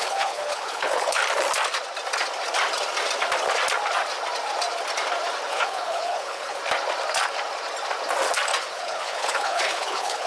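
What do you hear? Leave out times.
Bowling alley clatter: a dense, unbroken run of sharp knocks and clacks from pins being struck and balls hitting the pin decks, over a steady din of rolling balls and pinsetter machinery.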